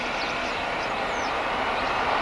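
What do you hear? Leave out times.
Peppercorn A1 Pacific steam locomotive 60163 Tornado approaching at speed with its train.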